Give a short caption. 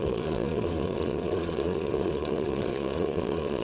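Steady wind and road rumble on a handlebar-mounted action camera as a road bike climbs at about 20 km/h.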